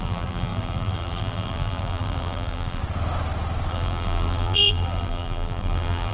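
KTM 390 Adventure X's single-cylinder engine running steadily at low speed in slow traffic, heard from on the bike. A short horn toot sounds about four and a half seconds in.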